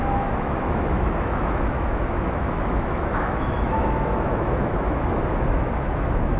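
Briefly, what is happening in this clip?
Subway train pulling into an underground platform.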